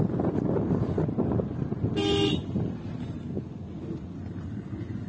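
A vehicle horn sounds once, briefly, a little under two and a half seconds in, over a low rumble of wind and road noise that drops quieter after the toot.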